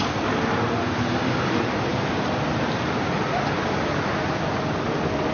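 Steady city street ambience, mostly road traffic noise.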